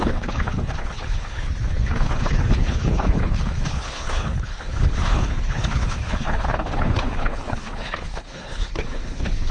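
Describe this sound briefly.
YT Capra 29 enduro mountain bike descending a dirt forest trail at speed: wind buffeting the action-camera microphone over the rumble of tyres on dirt and the rattle of the bike over bumps.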